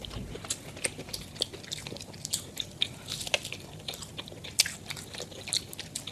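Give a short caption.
Close-up biting and chewing of crunchy breaded KFC fried chicken: a quick, dense run of sharp crackles as the crust breaks. The eating is played at double speed.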